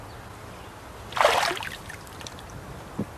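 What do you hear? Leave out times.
Water splashing and sloshing in a shallow creek, most likely from a man wading and moving a branch fishing rod.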